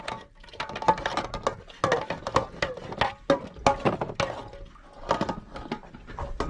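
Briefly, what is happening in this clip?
Hand-washing metal dishes under a water-tank tap: water running and splashing into a metal bowl, with repeated clinks and knocks of metal bowls and pots, some ringing briefly.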